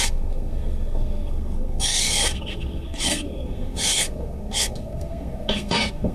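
Vegetable peeler blade scraping strips of peel off a raw carrot: about six short strokes, each under half a second, at uneven intervals.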